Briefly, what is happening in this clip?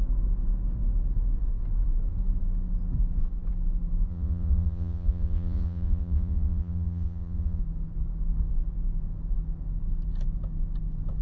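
In-cabin sound of a BMW 530d (E39) on the move: its straight-six turbodiesel and the tyres make a steady low rumble.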